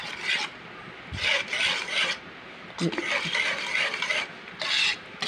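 A stirring utensil scraping and rasping against a pot as thick chocolate moron batter of ground rice and coconut milk is stirred, in irregular strokes of differing length. The stirring is kept up nonstop so the thickening batter doesn't form lumps.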